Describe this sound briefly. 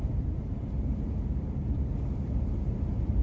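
Steady low rumble of a car driving on a snow-covered highway, heard from inside the cabin: tyre and road noise with the engine running underneath.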